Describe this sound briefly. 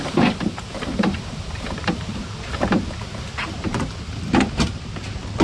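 Wooden children's play-kitchen parts knocking and rattling as they are carried and handled: irregular knocks.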